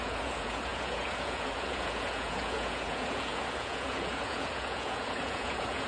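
A swollen river rushing steadily over rocks in a shallow riffle, running high after rain.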